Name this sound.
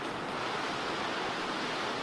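brook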